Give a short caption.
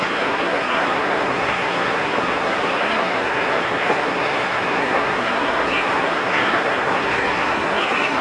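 Outdoor ambience: a steady, even hiss with faint, short bird chirps scattered throughout.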